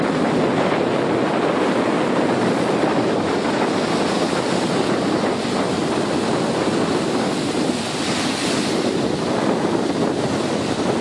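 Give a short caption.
Small sea waves breaking and washing up onto a shell-and-pebble beach in a steady wash of surf, with wind buffeting the microphone.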